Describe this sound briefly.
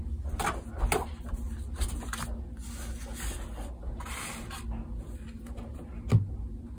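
Loose paper notecards being handled and leafed through: a string of short rustles and slides of card against card.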